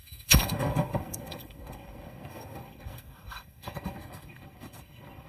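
A sudden knock about half a second in, followed by light clattering and rattling.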